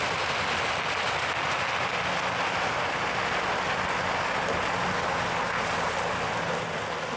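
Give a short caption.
Scania R730's V8 diesel engine idling: first a steady hum with a thin held whine, heard from the crane end.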